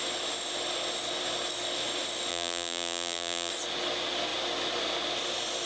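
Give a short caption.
Central Machinery bench belt sander running with a steel knife blade, forged from a railroad spike, held against the belt: a steady grinding.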